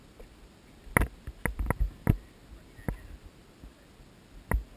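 A string of short, sharp clicks and knocks at uneven intervals, bunched about one to two and a half seconds in, with a single louder one near the end.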